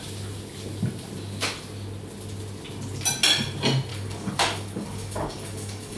Penryn, Cornwall, UK - Breakfast at St Gluvias st
Sittin in our kitchen, cooking Sausage n egg Sandwiches mmmmm
27 February 2013, 13:12